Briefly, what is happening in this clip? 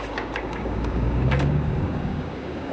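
Road traffic: a car passing close by.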